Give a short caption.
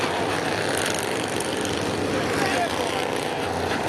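Bandolero race cars' small single-cylinder engines running around the short oval as a steady drone, with people talking nearby.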